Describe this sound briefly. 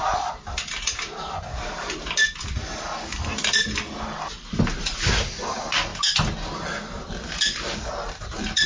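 Caulking gun clicking and clanking as its trigger is squeezed to lay beads of adhesive, with scattered knocks of handling.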